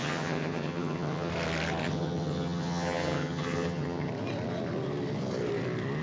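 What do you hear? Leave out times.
Dirt bikes racing, their engines revving up and dropping back again and again as they pass.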